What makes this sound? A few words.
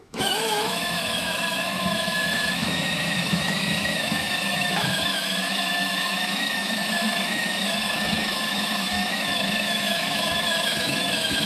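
ride-on toy motor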